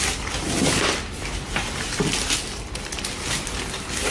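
Clear plastic packaging bag rustling and crinkling on and off as it is worked off a newly unboxed appliance.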